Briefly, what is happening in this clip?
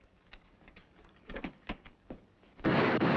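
A few knocks and clicks of muskets being handled.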